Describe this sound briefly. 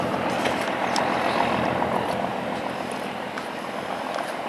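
Steady, distant engine drone of a floating grab crane working on the river.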